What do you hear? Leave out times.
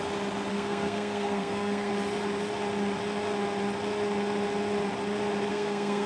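Upright variable-speed blender puréeing broccoli soup, its motor pitch rising step by step as the speed dial is slowly turned up from the lowest setting.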